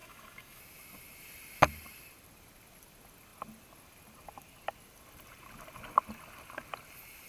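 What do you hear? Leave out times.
Underwater recording on a reef: a faint hiss with scattered sharp clicks and snaps.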